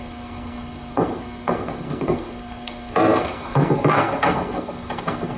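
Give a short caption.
Irregular plastic knocks, clicks and rubbing as a golf cart tail light is plugged into its wiring harness and pressed into the rear body panel.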